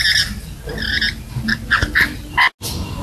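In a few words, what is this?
lorikeet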